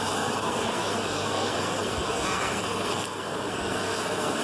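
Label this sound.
rain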